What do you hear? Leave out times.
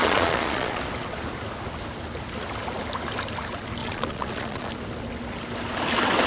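Ocean surf.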